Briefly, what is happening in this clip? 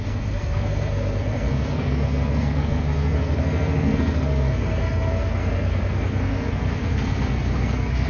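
Volvo D9B 9.3-litre straight-six diesel of a Volvo B9TL double-decker bus, heard from the upper deck, driving through a ZF Ecolife six-speed automatic. The engine note steps up and down a few times.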